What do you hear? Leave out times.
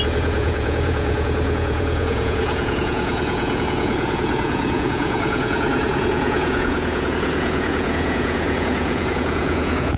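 Rice combine harvester's engine running steadily at idle.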